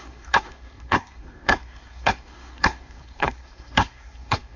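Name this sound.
knocking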